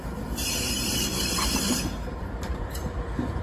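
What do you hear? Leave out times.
DR class 232 diesel locomotive hauling tank wagons slowly past, its diesel engine humming steadily under the rumble of the wheels.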